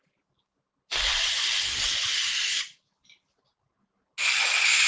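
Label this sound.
spray paint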